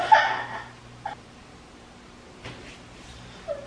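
A frightened toddler whimpering once, about a second long, at the start, followed by a couple of brief faint whimpers.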